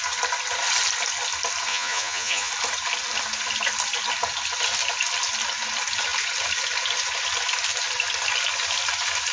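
Raw chicken pieces and sliced onions sizzling in hot ghee over a high flame: a steady frying hiss with many small crackles and pops.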